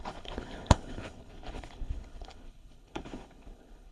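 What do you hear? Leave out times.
Tabletop handling of collectible coins and their packaging: scattered light clicks.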